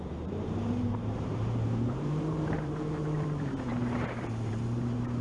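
Bass boat outboard motor running as the boat moves across the water. The engine pitch rises about one and a half seconds in and drops back down about a second and a half later.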